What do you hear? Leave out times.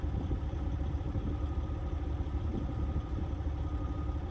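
Heavy diesel engine running steadily at idle, with a wheel loader's backup alarm beeping over it in a steady repeated rhythm.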